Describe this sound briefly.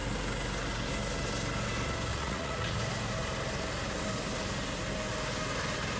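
Twin-turbine helicopter with a fenestron tail rotor touching down and running on the ground with a steady high turbine whine over the rotor noise.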